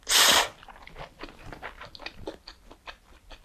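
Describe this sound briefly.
A person chewing and biting food close to the microphone, with many small wet clicks and a few louder bursts.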